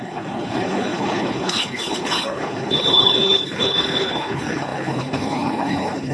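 Street traffic: motorbike and scooter engines running by in a steady din, with a vehicle horn sounding briefly near the end. A few knocks of a butcher's knife on the wooden chopping block come about two seconds in.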